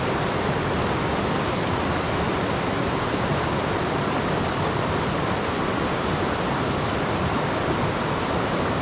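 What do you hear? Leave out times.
Small rocky trout stream rushing over stones through a riffle: a steady, even rush of water.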